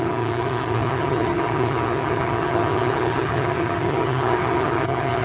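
Steady low electrical hum with a faint even hiss, like an appliance or mains hum.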